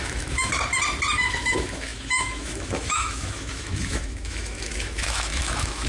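A dog's plush squeaky toy squeaking as a dachshund bites it: a quick run of short, high squeaks a second or so in, then two more single squeaks.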